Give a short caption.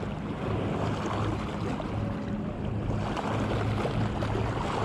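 Small waves lapping against a rocky lakeshore, with wind noise on the microphone and a low steady hum underneath.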